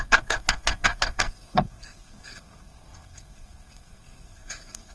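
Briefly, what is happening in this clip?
Rapid series of hard knocks, in three bursts of about eight to ten strikes each, seating a new wooden handle into the eye of an axe head. Each strike has a faint metallic ring.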